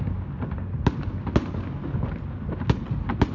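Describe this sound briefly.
Fireworks display.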